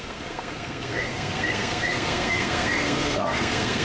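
Outdoor ambience: a steady wash of noise with a bird's short rising chirp repeated about twice a second from about a second in, and a brief spoken "ah" near the end.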